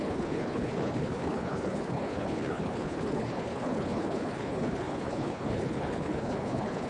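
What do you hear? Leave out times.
Flowing water rushing steadily, an even hiss-like wash with no breaks or changes.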